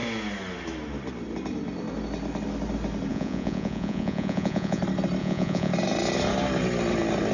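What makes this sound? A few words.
motorcycle engine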